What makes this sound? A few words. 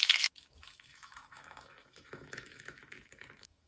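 packaging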